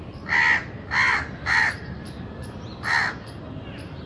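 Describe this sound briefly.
A crow cawing over and over in runs of three to five short, loud caws.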